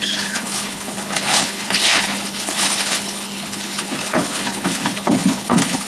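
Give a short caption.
Kittens play-fighting in a fabric-lined cat bed: faint, irregular rustling of the blanket, scratching and soft taps of paws.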